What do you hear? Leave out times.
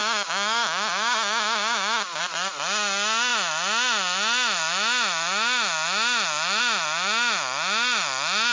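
Chainsaw ripping lengthwise along a Bornean ironwood (ulin) log. The engine runs at high revs under load.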